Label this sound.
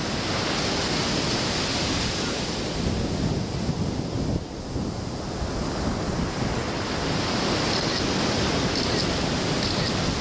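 ocean waves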